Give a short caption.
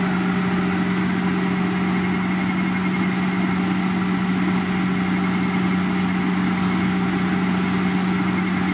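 Heavy road-construction machinery's diesel engine running steadily with a constant hum.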